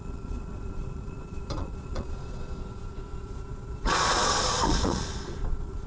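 DB Class 628 diesel railcar running with a steady hum as it draws to a halt. About four seconds in comes a sudden sharp hiss of compressed air from its pneumatic system, fading out over about a second and a half, with a few knocks under it.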